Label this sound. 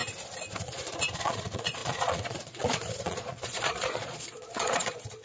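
plastic housing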